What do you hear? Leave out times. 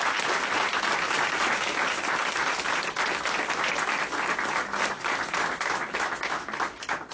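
Audience applauding: many people clapping together, dense and steady.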